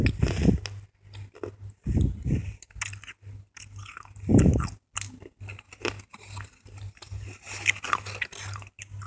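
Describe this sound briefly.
Slate pencils being bitten and chewed close to the microphone.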